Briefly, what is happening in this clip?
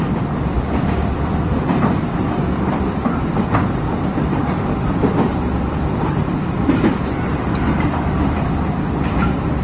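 Nankai electric train running along the track, heard from inside at the front of the car.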